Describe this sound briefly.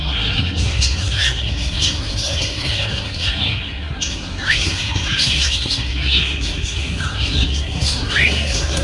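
A flock of caged cockatiels chirping and chattering without a break, with many short rising whistles, over a low steady rumble.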